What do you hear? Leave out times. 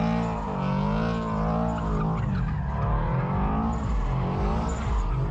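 Car doing a burnout: the engine is held high in the revs.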